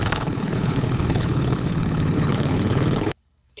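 Harley-Davidson V-twin motorcycle engine running steadily while riding, with road and wind noise; it cuts off abruptly a little over three seconds in.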